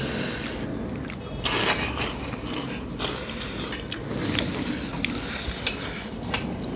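Two people eating Current instant noodles: close-up chewing and slurping, with scattered light clicks of forks and spoons on metal plates.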